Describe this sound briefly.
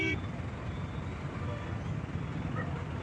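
Crowd chatter and street traffic.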